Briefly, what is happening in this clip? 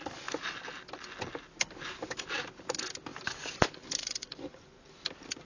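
Irregular clicks, taps and rattles of hands refitting the plastic trim and shifter boot around a Mustang's gear shifter.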